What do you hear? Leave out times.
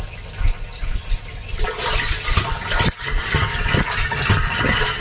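Water and wet laundry sloshing and splashing in a washing machine's stainless steel drum as it tumbles during the wash, heard from inside the drum.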